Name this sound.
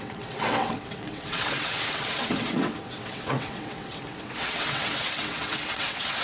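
plastic bag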